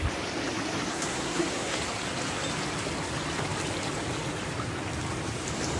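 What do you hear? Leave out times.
Water washing and lapping against a rocky shore, with wind on the microphone.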